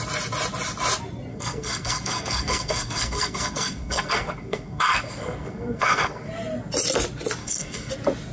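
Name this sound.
toothbrush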